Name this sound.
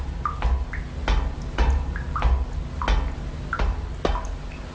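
water drip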